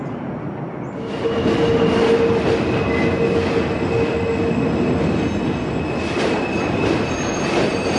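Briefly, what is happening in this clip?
New York City subway train running on an elevated steel structure, its wheels squealing in several long steady high tones over a dense rumble.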